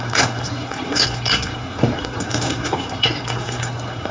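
A metal utensil clinking against a pan of stir-fry vegetables: a handful of sharp clinks with lighter taps between them, over a low steady hum.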